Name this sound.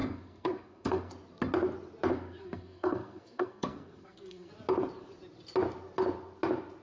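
meat chopping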